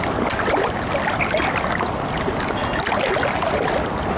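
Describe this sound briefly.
Water trickling and lapping.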